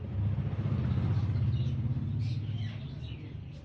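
A vehicle engine rumbling past, swelling about half a second in and fading toward the end, with small birds chirping high above it.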